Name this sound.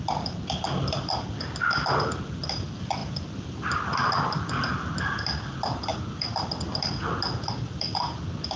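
mouse clicks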